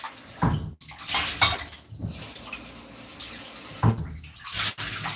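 A pot handled in a stainless steel kitchen sink, knocking and clattering against the basin several times, with faint running tap water, as fish is rinsed in it.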